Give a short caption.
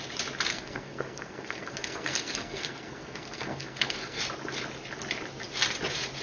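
Silicone pastry brush dabbing beaten egg onto raw pastry.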